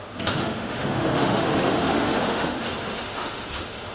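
Automatic sliding doors of a 1984 Otis passenger elevator opening at the landing. A sharp click comes about half a second in, then about three seconds of sliding noise that swells and fades, with light knocks near the end.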